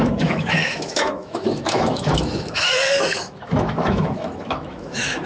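Water sloshing and splashing around a small boat's hull, with irregular knocks and clatter; a brief rush of splashing comes about halfway through.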